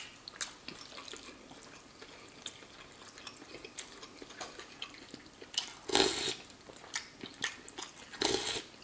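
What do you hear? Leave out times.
A person eating pho close to the microphone: wet chewing and several short slurps of rice noodles and broth.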